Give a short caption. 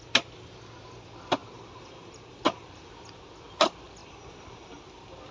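Hand digging hoe chopping into hard earth.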